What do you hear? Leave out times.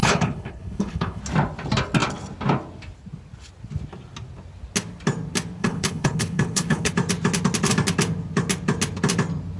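A few knocks and clatter.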